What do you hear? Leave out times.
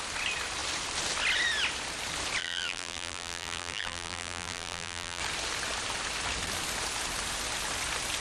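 Steady heavy rain pouring down.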